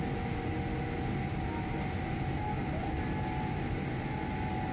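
Cabin noise of a Boeing 787-9 taxiing after landing: a steady low rumble from the wheels and airframe, with the Rolls-Royce Trent 1000 engines at idle and a few faint steady tones above it.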